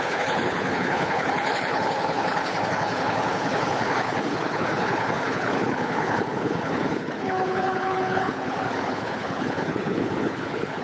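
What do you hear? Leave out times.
Diesel locomotive hauling a passenger train, its engine running and its wheels clattering on the track as a steady loud rumble.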